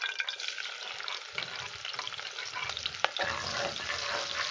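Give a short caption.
Steel spoon stirring moong dal in a clay pot, with scraping noises.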